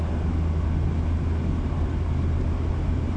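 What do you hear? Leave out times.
Car driving through a road tunnel, heard from inside the cabin: a steady low drone of engine and tyre noise.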